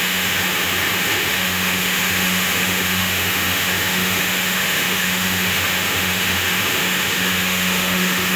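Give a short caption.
A steady mechanical hum with a constant low tone and an even hiss, unchanging throughout.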